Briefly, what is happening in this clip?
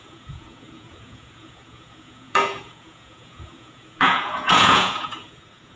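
Metal kitchenware knocking while flour is sifted: a flour container and a mesh sieve are tapped against each other over a stainless steel bowl. There are two sharp knocks.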